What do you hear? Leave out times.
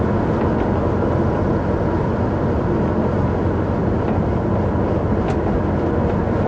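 Car driving.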